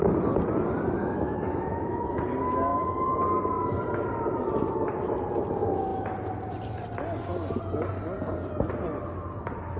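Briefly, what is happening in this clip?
Scattered sharp bangs of New Year's celebration going off around the neighbourhood, a few of them louder than the rest.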